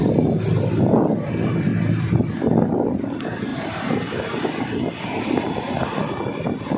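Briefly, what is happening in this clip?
A motor engine running with a steady, continuous drone.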